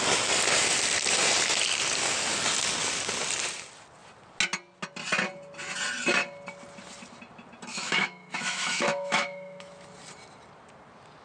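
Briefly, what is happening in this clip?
Steel camp wood-burning stove being handled: clanks, knocks and metallic rings as its door and parts are worked and the ash is tipped out.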